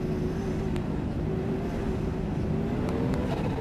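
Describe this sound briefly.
The 2022 Ski-Doo Mach Z's 900 ACE Turbo R three-cylinder turbocharged four-stroke engine is running steadily under way. It has a Hurricane Performance ECU tune and an aftermarket downpipe.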